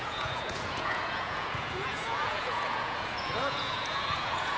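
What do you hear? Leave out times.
Busy indoor volleyball tournament hall: a steady din of many voices, echoing in the large space, with the knocks of volleyballs being hit and bouncing on the courts.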